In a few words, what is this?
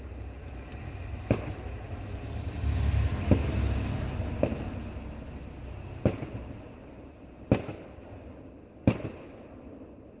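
fireworks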